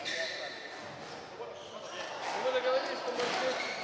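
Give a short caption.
A squash ball being struck and hitting the court walls: an irregular series of sharp knocks, with voices talking in the background.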